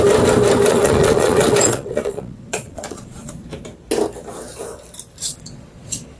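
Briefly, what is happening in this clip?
Kenmore 385.19606 computerized sewing machine running steadily, its needle making rapid, even strokes as it sews a decorative stitch.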